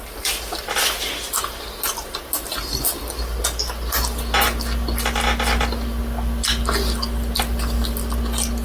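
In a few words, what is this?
chewing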